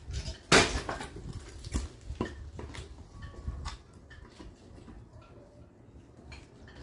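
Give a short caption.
Sledgehammer striking a steel splitting chisel driven into a caviúna log.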